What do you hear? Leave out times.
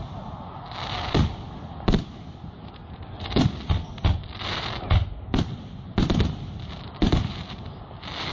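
Aerial fireworks display.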